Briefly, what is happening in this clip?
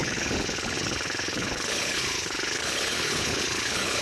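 Small four-stroke engine of a Golden Eagle motorized bicycle kit running, heard at its exhaust.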